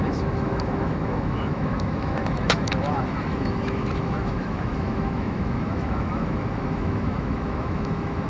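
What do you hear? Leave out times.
Steady cabin roar of an Airbus A320 descending on approach, engine and airflow noise heard from a window seat over the wing, with a faint steady hum.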